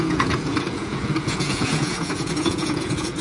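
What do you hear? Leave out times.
Komatsu PC200-8 excavator's diesel engine running steadily, a constant low hum, with scattered clicks and knocks over it.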